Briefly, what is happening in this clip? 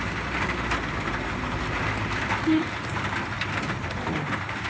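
Heavy rain falling on a moving car, heard from inside the cabin as a dense hiss with many sharp drop ticks over the low rumble of the car on the road.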